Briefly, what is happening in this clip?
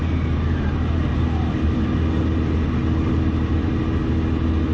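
Orion VII Next-Gen transit bus heard from inside the cabin.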